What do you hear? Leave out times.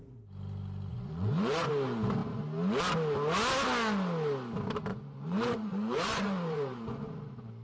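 Ferrari 458 Speciale Aperta's naturally aspirated 4.5-litre V8 through a Fi Exhaust valvetronic muffler. A short beep.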